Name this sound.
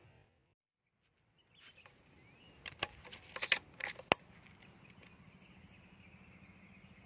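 air rifle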